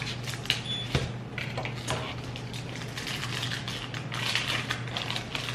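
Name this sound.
kitchen sink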